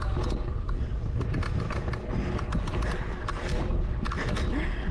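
Wind buffeting the microphone, a loud steady low rumble, with scattered sharp clicks and taps.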